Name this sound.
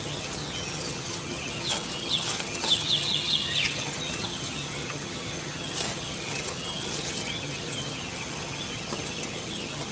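bird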